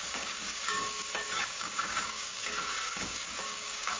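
Ginger-garlic paste and whole spices frying in hot oil, a steady sizzle, while the masala is stirred with irregular scraping strokes against the pot.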